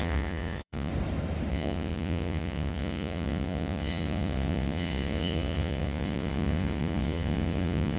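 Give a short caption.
Southern class 377 Electrostar electric multiple unit moving slowly through a station platform. The wheels on the rails make a steady rumble, with faint high-pitched wheel squeal.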